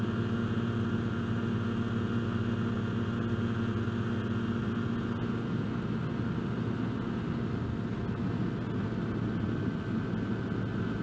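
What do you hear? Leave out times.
Kolb Firefly ultralight's engine running steadily in cruise flight, a constant drone heard from the open cockpit.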